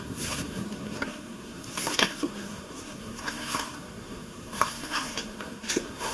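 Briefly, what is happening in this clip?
Soft handling sounds of hand-sewing a book: thread drawn through folded paper signatures and pages rustling.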